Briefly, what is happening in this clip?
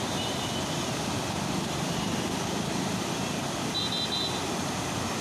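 Muddy floodwater rushing fast through a river swollen by heavy rain, a steady, unbroken rushing noise of churning rapids.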